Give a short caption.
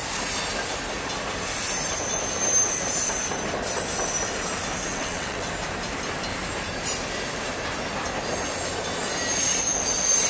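Passing freight train.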